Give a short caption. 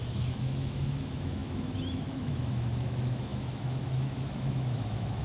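Steady low rumble of distant road traffic that swells and fades.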